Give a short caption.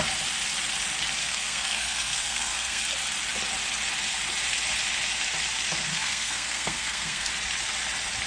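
Chicken breasts sizzling steadily as they fry in butter in a square frying pan, with a couple of light clicks of metal tongs against the pan as the pieces are turned.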